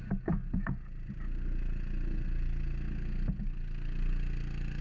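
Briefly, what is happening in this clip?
Nokka grapple log loader working: its engine runs steadily, its pitch shifting now and then, with sharp knocks and clanks from the grapple and logs.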